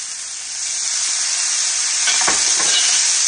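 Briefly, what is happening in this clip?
Soy sauce sizzling on the hot Lodge cast iron wok full of rice.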